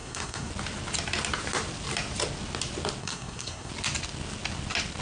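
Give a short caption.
Irregular sharp clicks and light scraping of small parts being handled and worked on a plastic DJI Phantom remote controller.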